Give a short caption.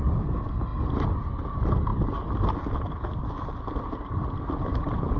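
Orbea Wild FS H25 electric mountain bike ridden over a dirt trail covered in dry leaves: a continuous rumble of tyres and wind on the microphone, with scattered clicks and rattles from the bike and a steady high whine.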